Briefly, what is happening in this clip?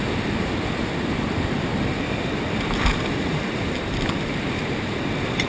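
Surf breaking and washing steadily over a rocky reef flat.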